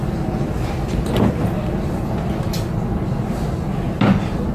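Steady low background noise with a soft knock about one and a half seconds in and a sharp knock about four seconds in, from an articulated desk lamp being handled on a desk.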